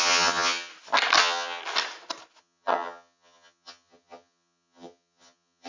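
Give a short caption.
A deck of tarot cards being shuffled by hand.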